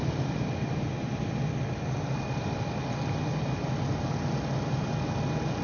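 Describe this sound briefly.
Heavy vehicle engines idling steadily, a continuous low drone.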